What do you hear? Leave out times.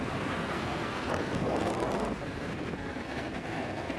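Ocean surf breaking steadily, with wind buffeting the microphone.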